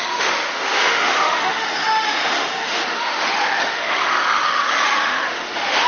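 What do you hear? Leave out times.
Electric bumper cars running around a rink, their motors whining and sliding up and down in pitch as they speed up and slow, with a few knocks from the cars bumping.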